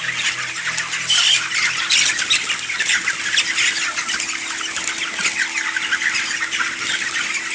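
Large flock of broiler chickens in a poultry shed: many overlapping cheeps, clucks and squawks with bursts of wing flapping. A steady low hum comes in about a third of the way through.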